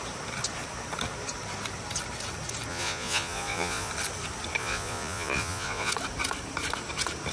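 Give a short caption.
Steady high-pitched chorus of insects, with scattered sharp clicks and knocks.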